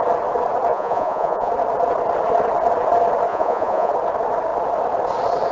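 A steady mechanical drone with a constant hum, even in level and unchanging.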